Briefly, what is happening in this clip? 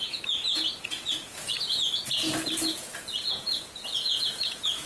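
One-week-old chicks (Buff Orpington, Barred Rock and Golden Laced Wyandotte) peeping in quick runs of short, high peeps, with brief pauses.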